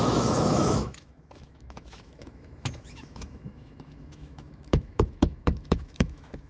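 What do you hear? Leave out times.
Propane roofing torch burning with a steady rushing noise as it heats the seam edge of a torch-on cap sheet.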